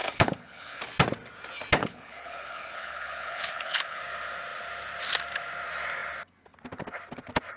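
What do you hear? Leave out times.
Paslode cordless framing nailer driving nails through a collar tie into a rafter.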